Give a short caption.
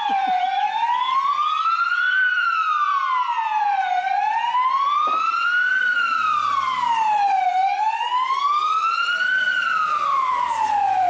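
Ambulance siren wailing.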